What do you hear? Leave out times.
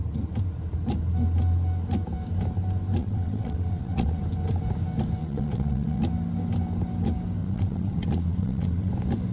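Steady engine drone and road noise inside a truck cab.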